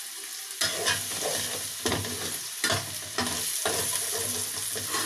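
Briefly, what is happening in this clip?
Eggs sizzling in a stainless steel frying pan.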